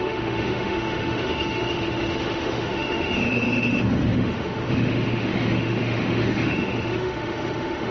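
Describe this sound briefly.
Hafco AL-356V metal lathe running steadily with a constant whine while a cutter opens out a hole in the spinning workpiece.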